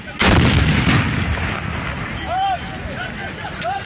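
Improvised explosive device detonating by the road: one sudden loud blast about half a second in, its low rumble dying away over a second or two. Raised voices follow.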